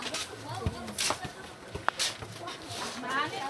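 Children's voices and chatter, with a few short sharp knocks in the middle.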